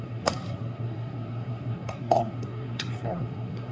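A few light clinks of a metal spoon against a ceramic plate and a metal mixing bowl as couscous salad is spooned out, over a steady low hum.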